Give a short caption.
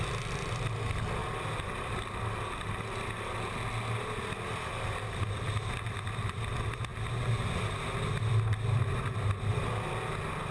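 Race car engine running hard and steadily as the car laps a short oval, heard loud and close from an on-board camera, with small swells in level.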